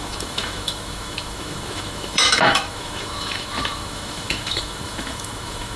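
Metal spoon clinking and scraping against a ceramic bowl while scooping rice, with a short cluster of loud clinks about two and a half seconds in and a few faint taps otherwise.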